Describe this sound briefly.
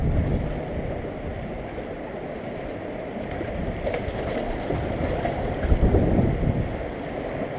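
Wind buffeting the microphone in low gusts over a steady wash of sea against breakwater rocks.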